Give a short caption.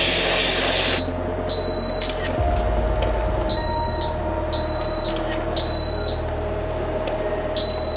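A smoke alarm beeping over and over in a high tone, set off by the mist of air-conditioner cleaning solution, over the hiss of a spray wand washing the indoor unit's coil.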